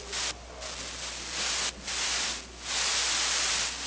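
Bursts of hiss-like static cutting in and out abruptly four or five times, over a steady low hum.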